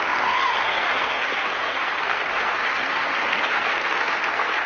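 Studio audience applauding loudly and steadily, with one voice calling out briefly about half a second in.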